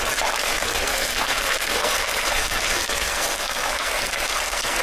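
Creek water running and trickling, with many small splashes and drips.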